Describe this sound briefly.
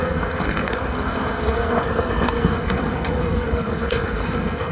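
Honeybees buzzing in an opened hive, a steady hum.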